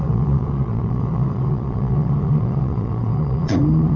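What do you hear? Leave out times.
Inside a Skyrail suspended people-mover car running slowly into a station.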